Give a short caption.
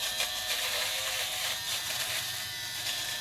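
Philips Norelco MG9000 trimmer running with its body-trimmer head and no skin guard, buzzing steadily as it is worked over stubble along the jaw and neck. The buzz swells and fades with the strokes.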